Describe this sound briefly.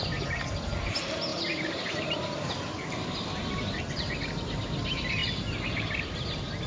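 Birds chirping, many short quick chirps repeated all through, over a steady low background noise.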